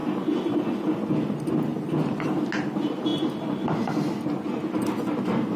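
A few light clinks and taps of a metal spoon against a steel cake tin as batter is spooned in, over low room noise.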